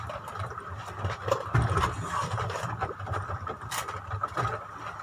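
Boat's twin outboard motors running steadily, with small knocks and a sharp click about four seconds in.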